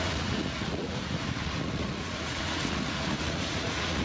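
Steady drone of heavy diesel machinery: a truck-mounted concrete boom pump running as it pushes concrete through its hose, with a low, even hum under a wide noisy hiss.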